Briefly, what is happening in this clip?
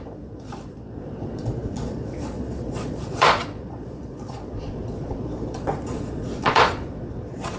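Kitchen knife cutting raw papaya into small cubes on a plastic cutting board.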